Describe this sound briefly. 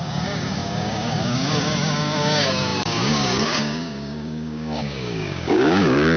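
Motocross dirt bike engines revving hard, the pitch climbing and dropping again and again as the bikes accelerate and shift.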